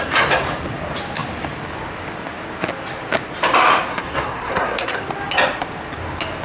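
Eating at the table: a metal spoon clinking now and then against a ceramic plate, with short sounds of chewing and mouth noise between the clinks.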